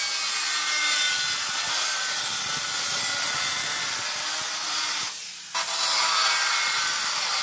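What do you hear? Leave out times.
Angle grinder with a diamond tile-cutting blade cutting through a corrugated metal roofing sheet: a steady hiss of blade on metal over the motor's whine.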